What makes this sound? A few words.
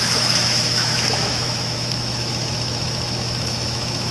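water splashing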